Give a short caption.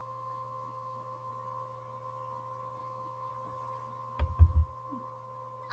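Steady electrical hum with thin higher tones over an open video-call audio line.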